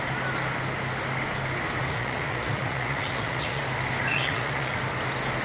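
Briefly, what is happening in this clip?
Japanese honeybees humming steadily at the hive entrance, with a Japanese bush warbler calling over it.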